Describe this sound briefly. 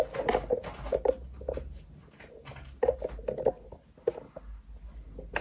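Irregular handling noises on a table.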